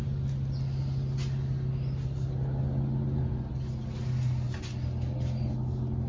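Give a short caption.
A steady low mechanical hum, with a few faint scrapes of a plastic spreader smoothing body filler over the cab's sheet metal.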